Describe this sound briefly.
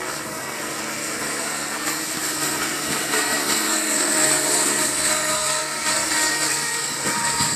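Align T-Rex 700 radio-controlled helicopter in flight, its motor and rotor whine sounding in several tones. It grows louder as it passes close.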